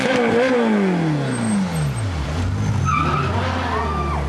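Ferrari California's V8 engine being revved: the revs peak twice right at the start, then fall away over about two seconds to a steady idle, with one small blip partway through the idle.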